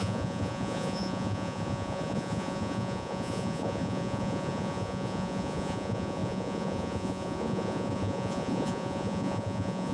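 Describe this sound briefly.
Electric train pulling away from a standstill, heard from the driver's cab: steady running noise.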